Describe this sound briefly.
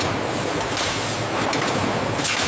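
Packaging-line machinery running.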